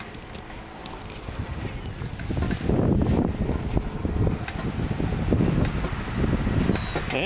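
Wind buffeting the microphone outdoors, growing stronger about two and a half seconds in, in uneven gusts.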